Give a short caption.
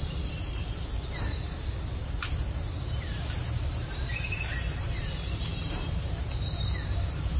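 Steady high-pitched drone of insects in the forest, with scattered short chirps over a low rumble.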